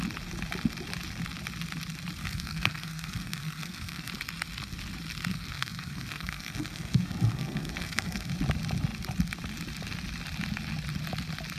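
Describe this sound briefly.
Underwater sound picked up by a submerged camera: a muffled low rumble of moving water with many irregular crackles and knocks.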